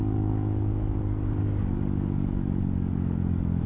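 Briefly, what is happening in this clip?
Hawk 250's single-cylinder four-stroke engine running while the bike is ridden. Its revs ease slowly down.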